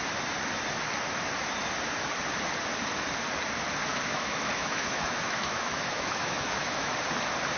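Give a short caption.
Steady rush of a shallow forest stream flowing over rocks, an even noise with no breaks.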